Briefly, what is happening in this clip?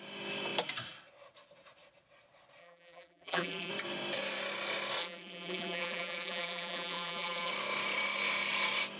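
Roughing gouge cutting a spindle blank spinning on a wood lathe, taking off the last flat spots to bring it to a round cylinder. It is a loud, steady shaving noise with the lathe's hum under it, in two long passes.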